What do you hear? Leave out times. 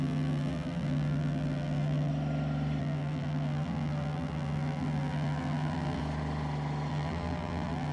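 Kubota compact tractor's diesel engine running steadily, a constant hum at one engine speed.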